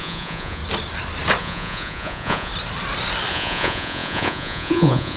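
Radio-controlled 1/10-scale 2wd racing trucks running on a dirt track: high electric-motor whines that rise and fall as they accelerate and brake, with sharp clacks of landings and hits scattered through. A brief low tone falls in pitch about four and a half seconds in.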